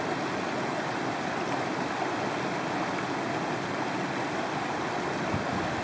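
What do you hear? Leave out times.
Shallow, rocky mountain river rushing steadily over and around boulders.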